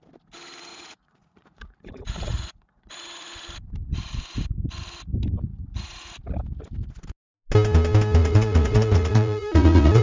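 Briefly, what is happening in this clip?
Cordless battery grease gun's motor running as it pumps grease into the plough's grease fittings until grease comes out.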